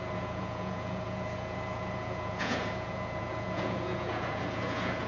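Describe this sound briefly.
A truck engine idling steadily.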